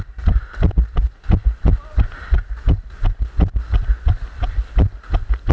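Running footsteps thudding on a wet, muddy dirt trail, about three strides a second, picked up with each jolt of a body-worn camera.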